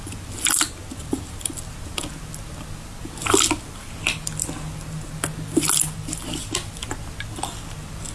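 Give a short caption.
Hands squeezing, poking and stretching a thick white slime.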